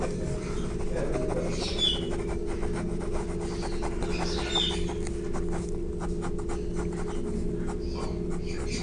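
Graphite pencil shading on paper: rapid scratchy back-and-forth strokes as an area of the portrait is darkened, over a steady low hum.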